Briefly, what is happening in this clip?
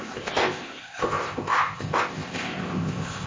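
Hands crushing and crumbling dry, gritty cement clumps in a bowl: irregular crunches with the hiss of falling powder.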